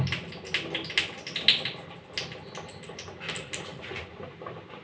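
Oil heating in a steel ladle held over a gas flame, crackling and ticking faintly with irregular small pops that thin out after about two seconds.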